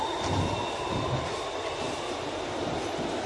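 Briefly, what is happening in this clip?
BTS Skytrain electric train pulling out of an elevated station, heard from inside the car: a steady rumble with a whine that rises slowly in pitch as the traction motors speed the train up.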